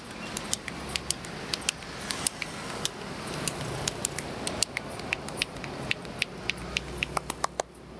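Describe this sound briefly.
Steady roadside traffic, over which come many quick, sharp slaps and clicks from a street massage, hands working on a bare back.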